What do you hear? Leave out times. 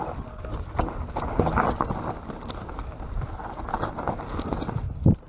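Mountain bike rattling down rough singletrack: tyres crunching over dirt and stones, chain and frame clattering in irregular knocks over bumps.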